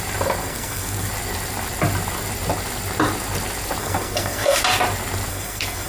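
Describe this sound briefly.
Pork ribs simmering in sauce in a stainless steel pot, a steady bubbling.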